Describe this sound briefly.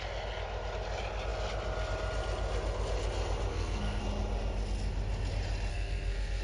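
Ludmilla diesel locomotive approaching and passing with a freight train.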